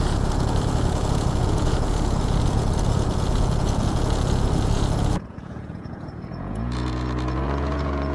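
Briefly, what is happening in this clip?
Motorcycle engine running steadily at idle under a constant hiss.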